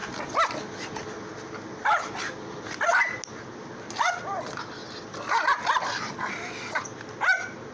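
Australian cattle dogs barking and yipping in excited play as they snap at a broom being swept at them. The short, high barks come about once a second, sometimes two or three close together.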